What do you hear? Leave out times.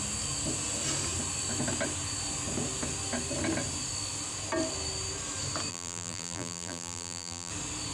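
Chicken curry simmering and sizzling faintly in a nonstick pan while a wooden spatula stirs and scrapes through it, with small clicks of the spatula.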